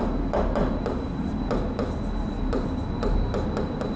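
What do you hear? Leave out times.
Felt-tip marker writing on a whiteboard.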